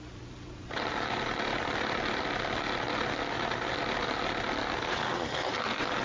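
HexBug Mouse robotic cat toy's small motor starting about a second in and running with a steady buzzing rattle against the cardboard of the grass play box, where the toy is stuck. A few louder clatters come near the end.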